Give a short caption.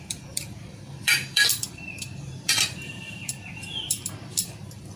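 Steel spoon clinking and scraping against a stainless steel plate of boiled peas and potatoes, in scattered knocks.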